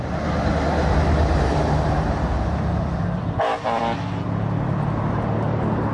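Scania truck's diesel engine running as it drives past, with two short air-horn blasts: one right at the start and one about three and a half seconds in.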